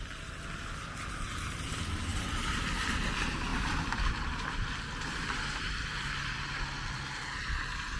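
A vehicle passing on a wet road: a tyre hiss with a low engine rumble that swells to a peak about three and a half seconds in, then eases off slowly.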